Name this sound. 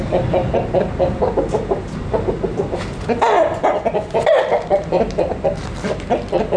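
chicken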